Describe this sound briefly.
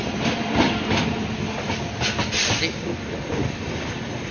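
Indian Railways WAP-7 electric locomotive running past at speed with a train of LHB coaches.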